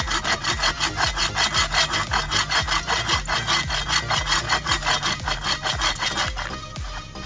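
Sven folding camp saw's toothed steel blade cutting through a wooden branch in quick, even back-and-forth strokes, several a second, easing off near the end.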